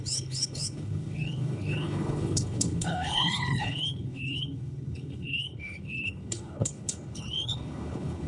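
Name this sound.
flycatcher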